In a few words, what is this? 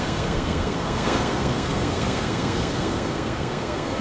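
ocean waves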